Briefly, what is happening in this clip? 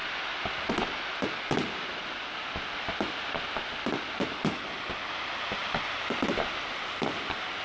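Aerial fireworks bursting overhead: more than a dozen sharp bangs at irregular intervals, some in quick pairs or clusters, over a steady hiss.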